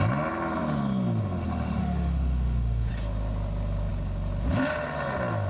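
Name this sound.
car engine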